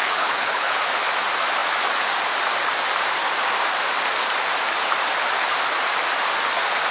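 Shallow river water running steadily over stones, an even rushing hiss.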